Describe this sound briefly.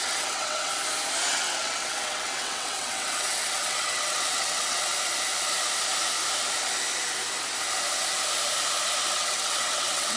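Handheld hair dryer running steadily, a rush of air with a steady whine in it, drying freshly applied chalk paste. Its loudness dips slightly now and then as it is moved over the board.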